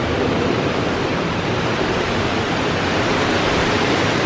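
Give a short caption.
Hurricane wind blowing hard and steadily, driving rain across the street, with the gusts rumbling on the microphone.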